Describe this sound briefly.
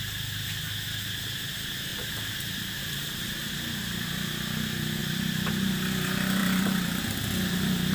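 Steady high-pitched insect chirring in rural open air.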